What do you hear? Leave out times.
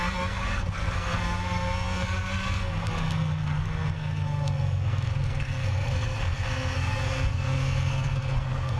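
Gilera kart engine heard from onboard at close range, running hard and changing pitch as the driver comes off and back on the throttle.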